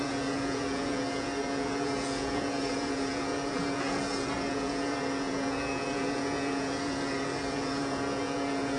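Steady electrical hum, one constant low tone over a faint even hiss, with only a few soft, faint rustles.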